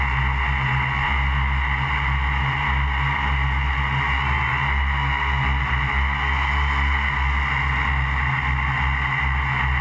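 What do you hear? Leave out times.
MikroKopter QuadroKopter XL's electric motors and propellers humming steadily in flight, heard close up from the onboard camera.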